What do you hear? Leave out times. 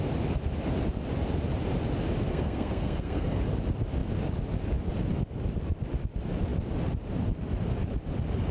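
Wind buffeting the microphone of a camera on a moving motorcycle: a loud, steady rush with constant fluttering, the bike's engine and road noise buried underneath.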